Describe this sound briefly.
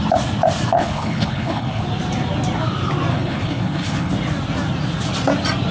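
Steel cleaver chopping cooked snail meat on a thick wooden chopping board.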